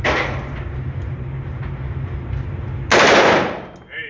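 A short full-auto burst from an HK G36 5.56 mm rifle about three seconds in: a rapid string of shots at about 750 rounds a minute, lasting about half a second, then dying away in the indoor range's echo. A low steady hum runs underneath before the burst.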